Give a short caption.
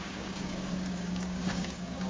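Engine of a small Suzuki hatchback running at low revs as the car creeps past, a steady hum.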